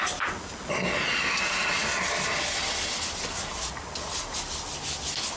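Pencil eraser rubbing back and forth on Bristol board, lifting graphite out of the drawing: a steady scratchy rubbing that starts about half a second in and stops near the end, after a few light clicks at the start.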